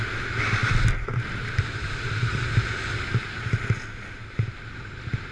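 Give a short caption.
Snowboard edge scraping and hissing over groomed snow through carving turns, with wind buffeting the action camera's microphone.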